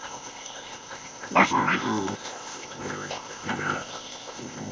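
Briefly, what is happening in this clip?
Hunting dogs worrying a downed animal, making short bouts of low sound.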